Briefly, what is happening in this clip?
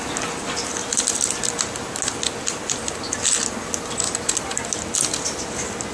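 Irregular light clicks and small plastic taps as a MacBook Pro keyboard top case is handled and its data cable is pushed into the connector on the logic board.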